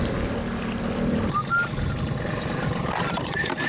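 Mercury 3.3 hp two-stroke outboard running steadily, then dropping away after about a second and a half. A short squeak follows, and then, about three seconds in, a burst of knocks and plastic clatter as the lidded fish bin is opened on the boat.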